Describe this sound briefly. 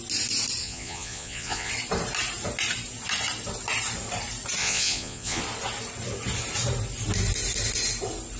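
Metal spoon clinking and scraping against a stainless steel pot while grated cheese is shaken onto spaghetti. The sharp knocks are scattered.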